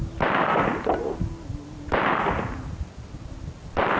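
Three shots from a .45 ACP Glock pistol, about a second and three quarters apart, each trailing off in an echo.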